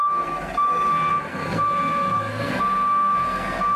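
Forklift's backup alarm beeping at a single steady pitch, about once a second, over the low running of its engine as it reverses.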